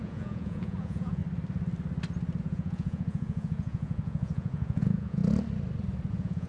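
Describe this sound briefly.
An engine idling close by, a steady low pulsing sound, with people's voices rising over it now and then.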